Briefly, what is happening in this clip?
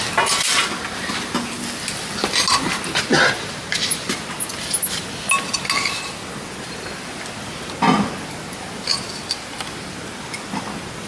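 Pots and metal utensils clinking and knocking during cooking.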